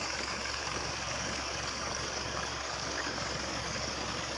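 Water gushing steadily from a pump's outlet pipe into a pond, churning the surface, with an engine running steadily underneath.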